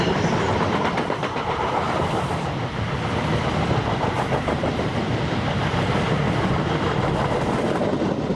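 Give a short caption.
NJ Transit ALP-45DP locomotive and its coaches passing close by with a loud rumble and wheel noise.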